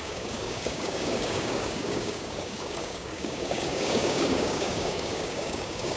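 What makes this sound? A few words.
sea waves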